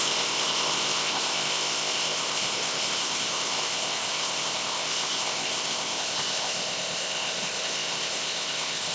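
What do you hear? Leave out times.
Band sawmill running, its blade cutting lengthwise through a teak log: a steady, loud noise of motor and blade in the wood.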